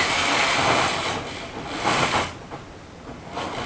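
Model train running on the layout's track in uneven spurts, with a rushing noise that fades, surges briefly midway, then dies away as the train falters. Its wheels are clogged and jamming, which the owner says these older trains always do.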